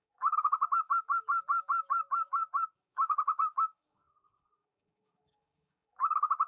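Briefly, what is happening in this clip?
Zebra dove (perkutut) cooing.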